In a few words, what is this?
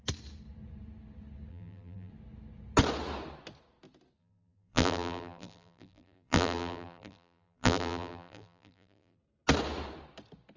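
suppressed pistol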